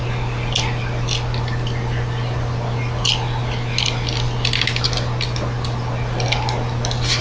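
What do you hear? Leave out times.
Small sharp clicks and brief rattles of a thin metal chain and plastic sunglasses frame being handled and pressed together.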